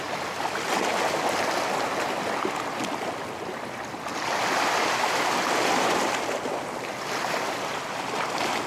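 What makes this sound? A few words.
ocean waves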